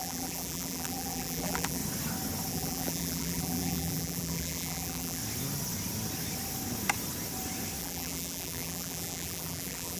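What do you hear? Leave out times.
Steady high-pitched insect chorus droning.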